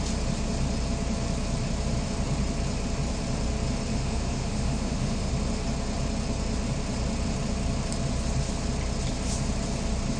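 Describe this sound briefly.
SOR NB12 city bus running, heard from inside the passenger cabin as a steady engine and drivetrain drone with a constant hum.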